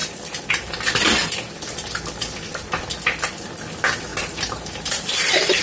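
Metal spoon clinking and scraping against a saucepan while stirring seasoning into boiling ramen broth: irregular light clicks over a soft, steady frying sizzle.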